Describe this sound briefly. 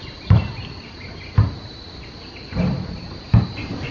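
Insects keep up a steady high-pitched drone, with a few dull thumps and a brief rustle from movement nearby.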